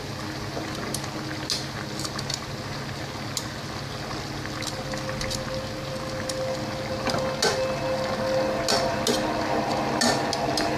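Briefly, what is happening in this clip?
Pork chops cooking in soy and calamansi sauce in a steel pan.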